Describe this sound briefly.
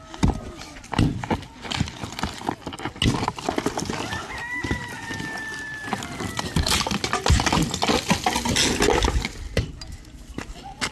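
Pickaxe striking and prying into a packed mud roof: a series of sharp knocks at irregular intervals.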